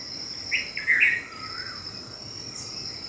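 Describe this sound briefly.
Mixed background chorus of several birds calling over an insect's high, steady pulsing chirr.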